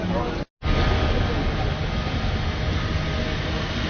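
Steady low outdoor rumble with faint voices, broken by a brief dropout to silence just under a second in.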